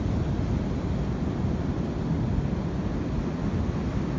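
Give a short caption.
Ocean surf breaking and washing up a sandy beach, mixed with steady wind buffeting the microphone.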